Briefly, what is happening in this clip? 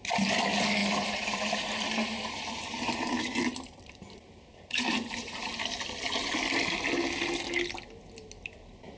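Cold water pouring and splashing into a plastic fermenter of wort, in several stretches that start and stop abruptly.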